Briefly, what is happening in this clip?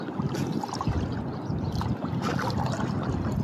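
Water lapping and trickling against the hull of an Intex K2 Explorer inflatable kayak as it drifts, with many small irregular splashes.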